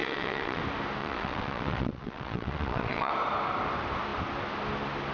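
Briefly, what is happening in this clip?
A man speaking through a microphone and public-address system, with a steady low rumble of room noise under his voice.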